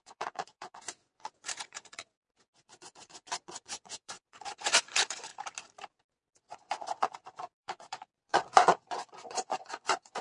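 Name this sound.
brush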